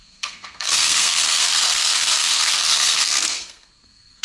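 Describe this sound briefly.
A ratchet wrench spinning bolts down, plausibly the main bearing cap bolts.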